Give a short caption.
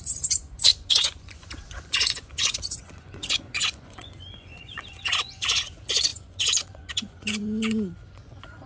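Plastic-backed disposable diaper crinkling and rustling in quick, irregular crackles as it is wrapped and fastened around a baby monkey.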